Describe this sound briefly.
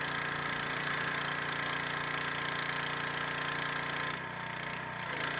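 High-pressure washer running steadily: a pump drone under the hiss of the water jet blasting the stone.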